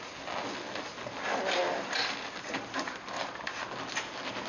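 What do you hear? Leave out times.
Rhodesian Ridgeback puppies nursing from their mother: soft suckling and smacking clicks, with their bodies rustling on the bedding.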